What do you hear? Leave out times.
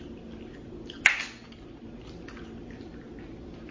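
Small wet clicks and smacks of people eating fried chicken with their hands.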